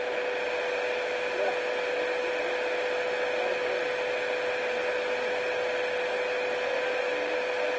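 Steady hiss with a constant humming tone: a small camera's own recording noise, with nothing else standing out.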